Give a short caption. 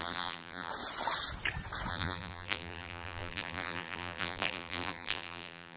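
Shallow muddy pond water sloshing and splashing as fish are caught by hand and put into plastic buckets.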